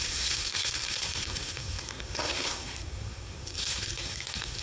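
Hand squeezing and pulling apart stiff, old clear slime packed with foam beads: soft crackling and popping in three spells, with a few sharp clicks, the loudest one near the end.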